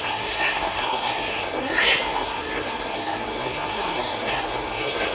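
African wild dogs giving short, high-pitched twittering chirps, several spread through, the clearest about one and a half seconds in, over a steady loud rushing noise.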